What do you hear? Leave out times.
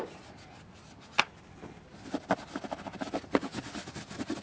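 Black plastic crankcase ventilation filter housing on a Cummins ISX engine being handled and worked loose by gloved hands: scattered clicks, knocks and scraping.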